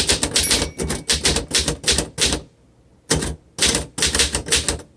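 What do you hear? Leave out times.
1924 Royal 10 manual upright typewriter being typed on: fast runs of key strokes, each a sharp clack of the typebar striking the platen. Two long runs with a short pause between.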